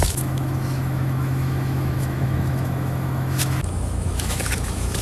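Small green jujube fruits dropping onto dry ground in a quick patter at first, then scattered light clicks of the fruit being picked up by hand and dropped into a woven plastic sack, over a low steady hum.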